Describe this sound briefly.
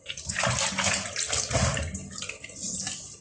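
Water sloshing and splashing in a plastic basin in irregular bursts as hands rub and wash whole zubaidi (silver pomfret) in it.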